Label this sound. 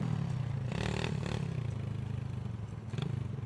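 minibike engine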